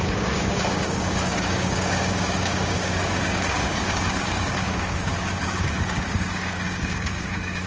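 Diesel tractor engine running steadily while it pulls a hay tedder through cut grass, growing gradually quieter in the second half.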